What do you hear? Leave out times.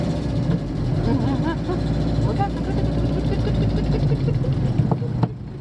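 Campervan engine running at low speed while driving, heard from inside the cab as a steady low hum.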